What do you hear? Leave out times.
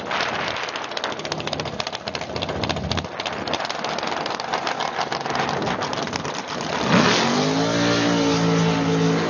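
Dragster's engine running with a rapid, lumpy firing pulse.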